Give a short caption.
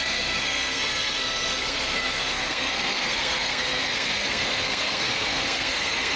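A homemade band sawmill runs with its blade cutting lengthwise through an old teak log, a steady, loud sawing hiss over the machine's drone.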